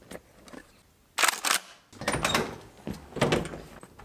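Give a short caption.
Rustles and light knocks of a pump shotgun being slid into a canvas soft case.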